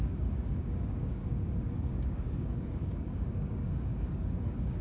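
Steady low rumble of an airliner's engines and rushing air heard inside the passenger cabin, even and unbroken throughout.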